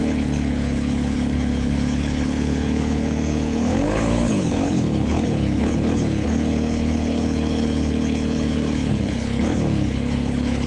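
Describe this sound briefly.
A fully rebuilt Kawasaki KFX 700 ATV's V-twin engine running at low speed.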